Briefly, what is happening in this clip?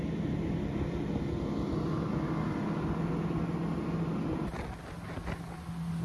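Center-console fishing boat running at speed: a steady engine drone under the rush of wind on the microphone and water from the wake.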